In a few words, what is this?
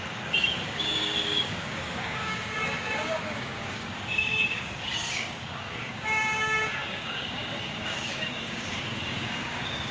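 vehicle horn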